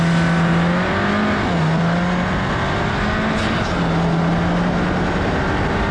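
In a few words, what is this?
car engine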